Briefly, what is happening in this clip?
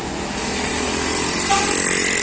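Busy road traffic, with buses and trucks driving past.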